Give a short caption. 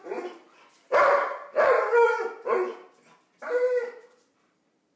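German Shepherd howling: a long string of loud howls, one after another with short breaks, each rising and falling in pitch.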